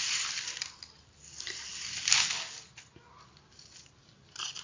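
Rustling and crackling of a bare-root terrestrial orchid clump's long leaves and roots as it is handled and turned over, with a louder rustle a little past two seconds.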